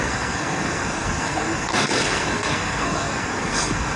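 Two quick, sharp slaps about two seconds in, from shoes landing on a tiled plaza floor, with a couple of fainter scuffs after. Steady hiss from the phone microphone lies underneath.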